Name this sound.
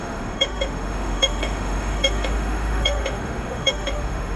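crossing signal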